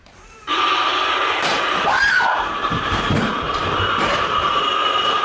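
After about a second of silence, a woman screams in fright and a door bangs as she runs out through it, over a steady background hiss with a held tone.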